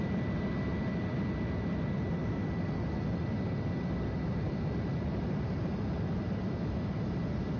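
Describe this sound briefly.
Cabin noise inside an Embraer E175 regional jet climbing after takeoff: the steady low rush of its General Electric CF34 turbofan engines and airflow, with a thin steady whine on top.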